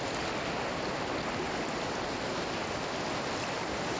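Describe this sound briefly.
Rushing white water tumbling over a river weir and rapids, a steady roar of noise that grows louder in steps as the kayak closes in, with a few short knocks.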